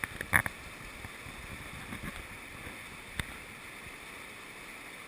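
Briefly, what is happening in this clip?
Steady rush of a fast, rocky river's rapids. A handful of sharp knocks or clicks cut through it.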